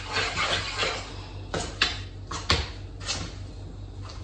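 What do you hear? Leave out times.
Cooked potatoes being mashed with butter in a stainless steel pot.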